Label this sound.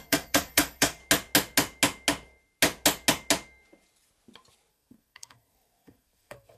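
impact driver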